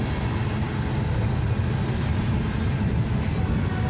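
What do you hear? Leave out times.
Diesel freight train passing.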